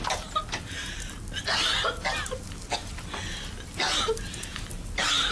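A person coughing and choking in thick smoke, in four short bouts spaced a second or two apart, over a steady low rumble.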